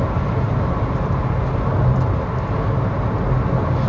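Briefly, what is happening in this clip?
Steady road noise inside a car cruising at highway speed: a low, even rumble of tyres and engine.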